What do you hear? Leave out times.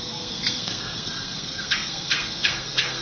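Outdoor woodland ambience: a steady high-pitched hum with a few short, sharp bird calls scattered through it.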